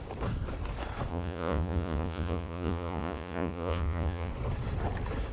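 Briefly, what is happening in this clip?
Mountain bike descending a rocky dirt trail: steady rumbling wind on the camera microphone, with tyres crunching over dirt and stones and the bike clattering and rattling over the bumps.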